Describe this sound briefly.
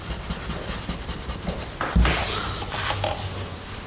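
Small hand sanding block with fine-grit paper rubbing over cured clearcoat on a car panel in short scratchy strokes, levelling a crater and dust nibs; the clear cuts easily without clogging, a sign it has fully dried.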